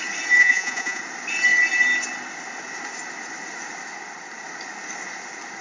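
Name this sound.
vehicle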